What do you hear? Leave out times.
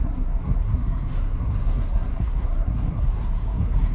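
Cabin noise of a high-speed train running at speed: a steady low rumble with a faint steady tone above it.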